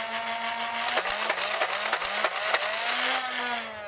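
Nerf Elite Rapidstrike CS-18 on its stock four C batteries: the flywheel motors whine at full speed, a rapid burst of about nine darts is fired at roughly five a second, then the motors wind down near the end.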